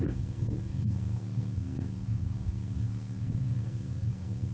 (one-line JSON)
{"title": "R. Maj. Sertório - Vila Buarque, São Paulo - SP, Brasil - Piezo em baixo da terra com água (3 minutos)", "date": "2018-06-21 11:00:00", "description": "Água sendo jogada sobre a terra, com piezo enterrado.", "latitude": "-23.55", "longitude": "-46.65", "altitude": "772", "timezone": "America/Sao_Paulo"}